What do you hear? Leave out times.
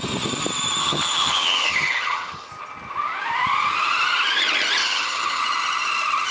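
Electric motor of a radio-controlled car whining, its pitch rising and falling again and again as it speeds up and slows down, with bursts of hiss from tyres on wet pavement.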